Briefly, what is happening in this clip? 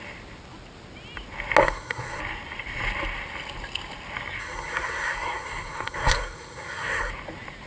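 Knocks and handling noise in a small fishing boat over a faint hiss.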